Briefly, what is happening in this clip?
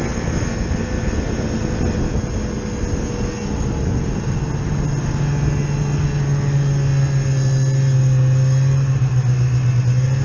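Snowmobile engine running steadily under way.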